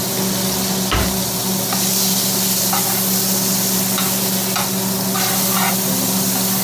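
Butter melting and sizzling steadily in a hot nonstick frying pan, with a metal slotted spatula scraping and tapping against the pan a few times as it spreads the butter.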